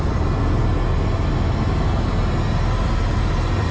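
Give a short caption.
Helicopter turbine engine and main rotor running steadily with a strong low rumble, heard from inside the cockpit.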